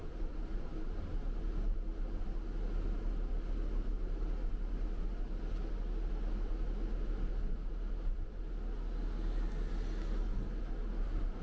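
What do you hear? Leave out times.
Double-decker bus in motion, heard from inside: a steady low drone of engine and road noise.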